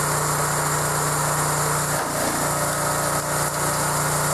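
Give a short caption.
Möller 6.5 hp 196 cc single-cylinder petrol engine running steadily, driving the MTZ hydraulic gear pump of a homemade log splitter.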